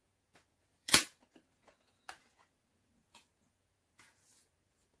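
Plastic clicks from a Blu-ray steelbook and its disc trays being handled as the discs are taken out: one sharp click about a second in, then a few fainter clicks.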